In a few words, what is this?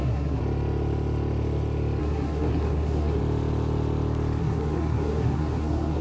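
outboard motor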